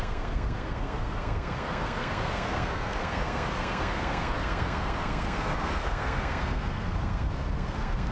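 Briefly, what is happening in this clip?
Boeing 777-300ER's GE90 jet engines at takeoff power, a deep rumble with wind on the microphone.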